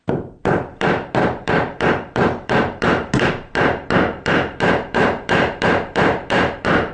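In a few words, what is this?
mallet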